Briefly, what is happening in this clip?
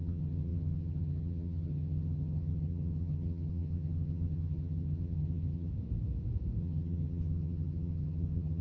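Airliner cabin noise on a night landing approach in strong wind: a steady low rumble of jet engines and rushing air heard from a passenger seat.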